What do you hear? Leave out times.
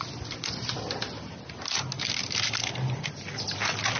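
Hard plastic roof-rack crossbar mounting parts clicking and rattling as they are handled and fitted together, with plastic crinkling, in many short sharp clicks over a faint low hum.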